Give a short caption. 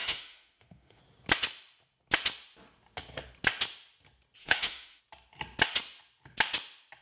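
A pneumatic nail gun fires a string of about ten sharp shots into plywood.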